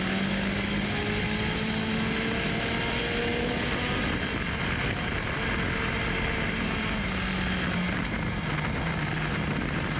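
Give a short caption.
Race car engine at race pace, heard loud and close from an onboard camera.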